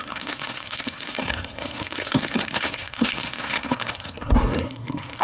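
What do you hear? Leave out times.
Packaging crinkling and rustling as a small box of playing cards is worked open by hand.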